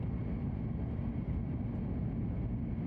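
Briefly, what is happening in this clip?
Hokuriku Shinkansen train running at speed, heard from inside the passenger cabin: a steady rumble of wheels on rail with a faint steady high whine above it.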